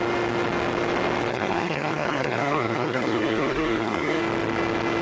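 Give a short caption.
Brushless electric motor and propeller of a HobbyKing Bixler RC plane in flight, heard from a camera on the airframe: a steady whine over wind rush.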